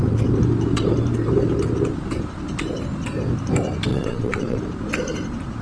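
A person chewing fried chicken, close to the microphone: irregular small clicks and smacks of mouth and food, over a steady low hum.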